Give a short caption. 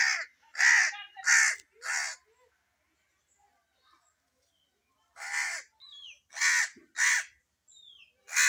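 Crow cawing: harsh, short caws in loose bursts of two to five.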